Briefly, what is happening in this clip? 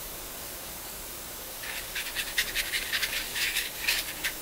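Fine paintbrush bristles brushing and dabbing on textured watercolor paper.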